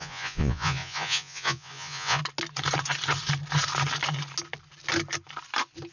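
Cardboard box being opened and its bubble-wrapped contents handled: a thump about half a second in, then a run of rustles, taps and clicks of packaging.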